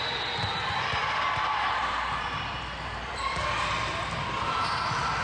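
Basketball bouncing on a gym court during play, a series of irregularly spaced bounces, with background voices.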